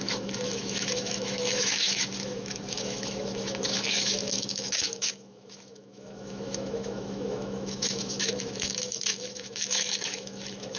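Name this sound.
onion skin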